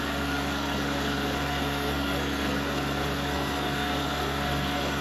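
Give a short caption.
Countertop blender motor running steadily at one speed, grinding soaked soybeans with water into a slurry.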